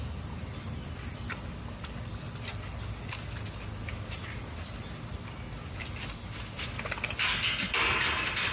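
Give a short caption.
Metal clanks and rattles from a welded-wire kennel gate being handled and shut.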